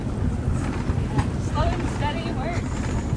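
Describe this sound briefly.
Wind buffeting the microphone on the deck of a sailing schooner, a steady low rumble, with faint voices in the background.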